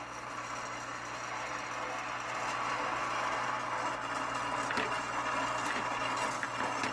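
Model-railroad operating barrel loader running: a steady electric hum and mechanical buzz as barrels travel up its conveyor, with a few sharp knocks as barrels drop into the gondola car.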